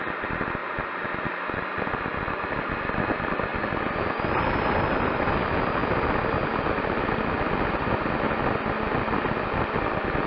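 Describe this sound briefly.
Model tow plane on its takeoff roll over grass, heard from its own onboard camera: a steady rush of wind and wheel rumble with a faint motor whine slowly rising in pitch.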